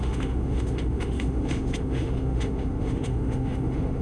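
A person chewing a mouthful of crispy fried chicken sandwich, with many small crunching clicks, over the steady low hum of a vehicle cabin.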